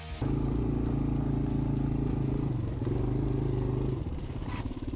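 Motorcycle engine running steadily, then dropping about four seconds in to a lower, evenly pulsing idle.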